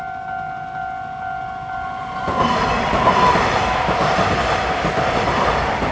On the railroad crossing, The train runs through, Traffic sound
Zoom H2n MS+XY
15 February 2017, 15:16